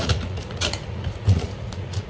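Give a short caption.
Plastic pizza server scraping and clicking against a perforated metal pizza pan as slices of pizza are pried loose and lifted, in many short irregular strokes. A low steady hum runs underneath.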